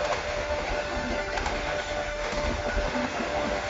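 A few faint computer mouse clicks over steady recording hiss with a faint steady hum.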